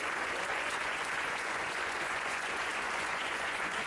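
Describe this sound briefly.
Audience applauding, steady and dense throughout.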